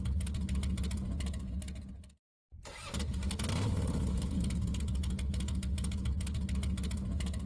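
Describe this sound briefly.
Harley-Davidson Night Train's 88-cubic-inch V-twin, fitted with a Vance & Hines 2-into-1 Pro Pipe exhaust, fired up and idling.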